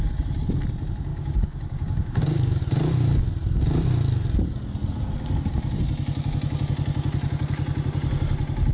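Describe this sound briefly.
Single-cylinder four-stroke engine of a Bajaj Pulsar 180, rebored to 208 cc with a new aftermarket exhaust, running at idle and revved a few times, heard close to the silencer.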